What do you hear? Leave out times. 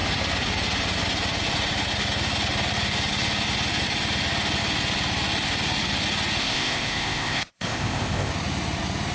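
Band sawmill running, its blade sawing through a teak log with a steady mechanical drone and hiss.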